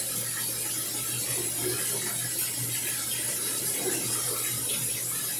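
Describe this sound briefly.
Samsung top-load washing machine filling: a stream of water pours from the inlet into the drum and splashes onto the clothes, a steady rush with a constant low hum underneath.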